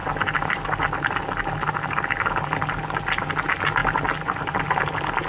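Nilagang baboy (pork stew with corn cobs, potatoes and carrots) boiling in a large enamelled pot: a steady, dense bubbling and popping of the broth.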